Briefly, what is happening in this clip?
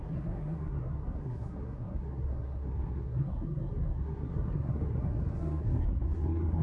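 A 2017 Mazda Miata RF's 2.0-litre four-cylinder engine and road noise heard from inside the cabin while driving: a steady low rumble under a faint engine note.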